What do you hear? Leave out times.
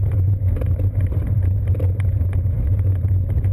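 Bicycle rolling over brick pavers, picked up through a seat-post-mounted camera as a loud, steady low rumble with constant rapid rattling clicks.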